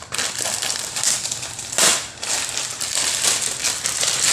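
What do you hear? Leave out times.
Crinkling and crunching of chicharon (pork cracklings) being crushed and dropped into the pan.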